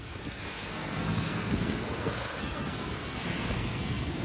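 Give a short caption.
Steady rain outdoors, with scattered ticks of drops and a low wind rumble on the microphone.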